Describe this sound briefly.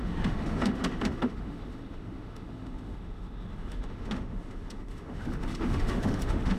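Mercedes-Benz mixer truck's diesel engine and road noise drumming inside the cab while driving, with scattered knocks and rattles.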